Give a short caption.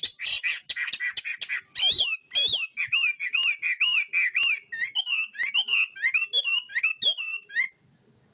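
Chinese hwamei singing.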